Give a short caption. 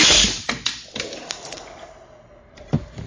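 Paper radial four-cylinder engine driven by compressed air from an air compressor's blow gun: a loud rush of air.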